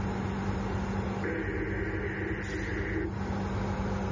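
Steady diesel engine rumble of EMD SD40-2 locomotive 3098, moving slowly past at close range. About one and a half seconds in, a higher sustained sound joins for about two seconds, with a short hiss near its end.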